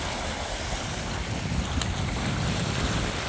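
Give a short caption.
Sea waves washing steadily over shore rocks, with wind rumbling on the microphone.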